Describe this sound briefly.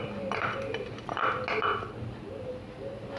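A glass bowl and a wooden spoon knocking and clinking against each other and a stainless steel pot as the last of the rice is scraped out of the bowl: a string of sharp clinks and knocks.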